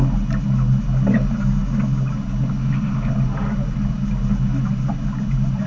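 Boat's engine idling with a steady low hum, with scattered faint knocks over it.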